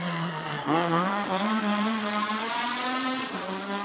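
Rally car engine at high revs on a stage. About a second in its pitch drops and climbs again at a gear change, then holds high and steady.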